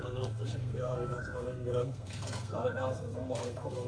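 Small metal clinks of brass puja vessels and utensils being handled, over a steady low hum with voices in the background.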